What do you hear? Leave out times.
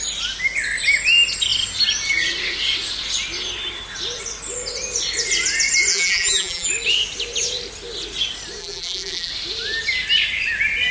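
Songbirds singing in a dense chorus of high chirps and trills.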